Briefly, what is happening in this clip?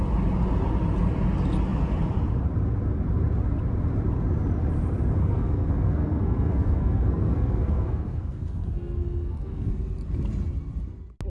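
Road and engine rumble of a moving car, heard from inside the cabin while driving in traffic.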